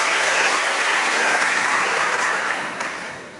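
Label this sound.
applause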